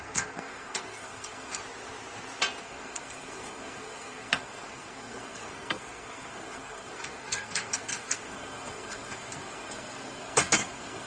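Small metal clicks and clinks of nuts, washers and a wrench against the iron foot pedal of a sewing-machine stand as bolts are fitted and tightened. A quick run of clicks comes about two-thirds through, and the loudest, a pair of clanks, near the end.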